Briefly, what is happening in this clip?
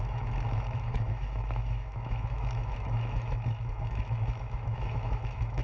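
Loud, steady wind and road rumble on a handlebar-mounted GoPro's microphone as a bicycle rolls along at speed, with frequent small knocks from bumps in the pavement.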